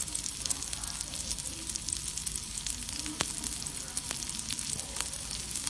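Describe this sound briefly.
Cubes of Olein 55 wagyu beef searing in butter on a flat metal griddle, the fat sizzling steadily with a dense crackle.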